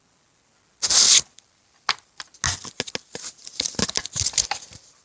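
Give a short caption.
Handling noise from the recording phone and a plastic Bop It toy.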